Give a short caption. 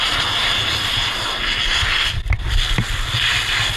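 Fire hose jet spraying water into a burning car, a steady hiss and splatter of water on hot metal and upholstery, with a low rumble underneath and a few knocks.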